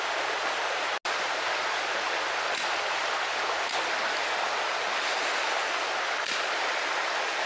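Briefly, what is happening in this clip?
Steady rushing of a fast-flowing muddy stream.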